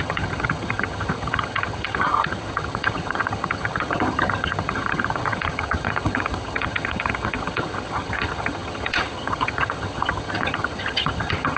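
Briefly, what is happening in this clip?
Small round wooden discs clicking and knocking against one another as hands slide and shuffle them across a surface.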